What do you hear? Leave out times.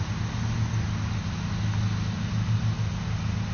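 Riding lawn mower engine running steadily while mowing grass, a low even drone.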